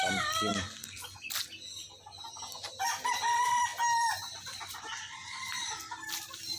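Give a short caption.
Gamecock roosters crowing.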